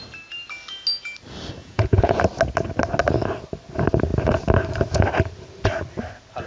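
A faint tinkling run of chime notes ends about half a second in. Then, from about one and a half seconds in, a dense run of clattering knocks and clicks lasts for about four seconds.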